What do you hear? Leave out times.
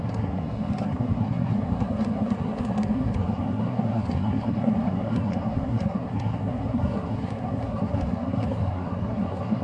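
Caterpillar C13 diesel engine of an MCI D4500CL coach running under way, heard from on board as a steady low drone.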